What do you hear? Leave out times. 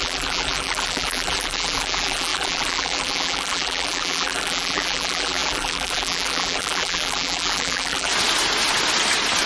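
Heavy downpour of rain, a dense steady hiss.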